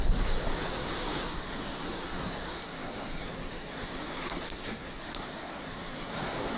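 Small waves washing on a sandy lakeshore, with wind rumbling on the microphone in the first second. Three sharp little clicks come between about four and a half and five and a half seconds in.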